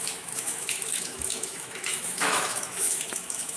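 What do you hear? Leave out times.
Steady rushing hiss, like running water.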